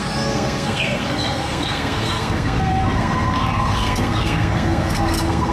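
Birds calling: several short chirps that slide down in pitch, and a few longer thin whistles, over a steady low background hum.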